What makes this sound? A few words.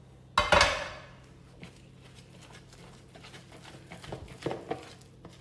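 spoon stirring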